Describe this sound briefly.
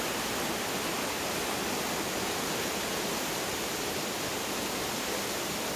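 Waterfall pouring onto rock and into a pool.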